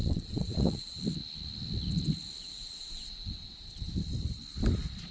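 Footsteps through grass and reeds, irregular low thuds about two a second, with a steady high-pitched insect trill behind them.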